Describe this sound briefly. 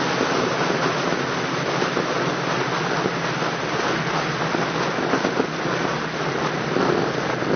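Motorcycle riding fast along a road: heavy wind rush over the microphone covers the engine, whose steady cruising note comes and goes underneath.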